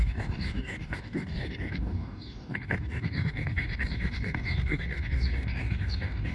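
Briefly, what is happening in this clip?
A pug panting steadily and rhythmically through its open mouth, cooling itself in the summer heat.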